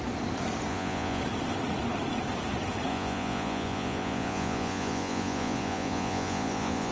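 Narmada river rapids rushing over rocks, a steady churning water noise.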